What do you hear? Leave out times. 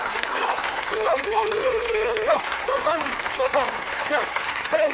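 Studio audience applauding. A man laughs and makes short vocal sounds over the clapping.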